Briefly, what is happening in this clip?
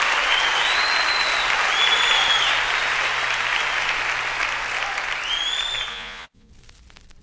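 Steady applause from a crowd.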